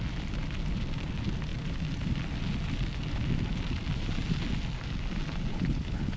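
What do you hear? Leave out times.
Bicycle tyres rolling over a gravel trail with a steady crackle, over a low rumble, with a few louder bumps along the way.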